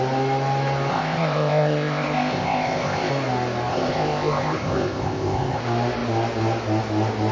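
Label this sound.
leaf blower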